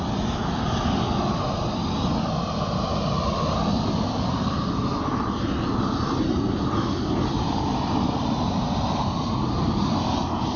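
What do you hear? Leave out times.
Propane roofing torch burning steadily as it heats a roll of torch-down modified-bitumen roofing.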